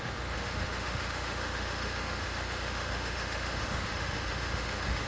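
A steady engine hum, a motor idling without change.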